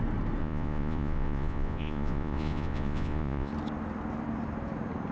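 Car road and engine rumble heard from inside the moving car, with a few light clicks about two and a half seconds in; the rumble drops back about three and a half seconds in to a steadier, quieter hum.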